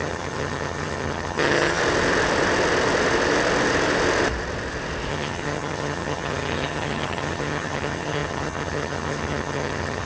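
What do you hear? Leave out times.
Steady car-interior noise with a low engine hum.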